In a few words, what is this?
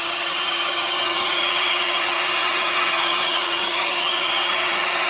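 hair dryer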